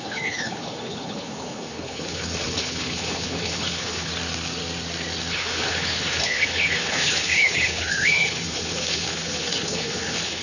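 Small birds chirping, a few calls just after the start and a livelier run of short twittering notes in the second half, over a steady outdoor hiss. A low steady hum comes in about two seconds in.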